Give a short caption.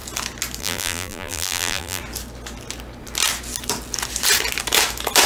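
Foil wrapper of a 2019 Panini Prizm football card pack crinkling and tearing as it is pulled open by hand.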